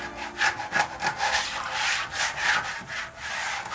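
Rough rasping strokes of hand work, something being rubbed or scraped at a kitchen table, repeated about three times a second.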